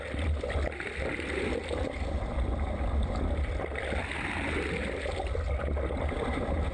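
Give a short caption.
Water rushing loudly past a GoPro held underwater on a boat hook alongside a moving boat, with a deep rumble and a churning texture.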